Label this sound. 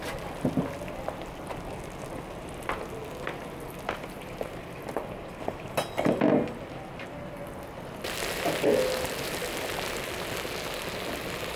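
sizzling food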